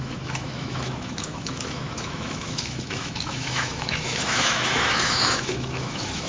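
Close-up eating sounds: a person chewing a mouthful of stir-fried meat and vegetables with wet smacking and small mouth clicks, and a noisy slurp lasting about a second, some four seconds in.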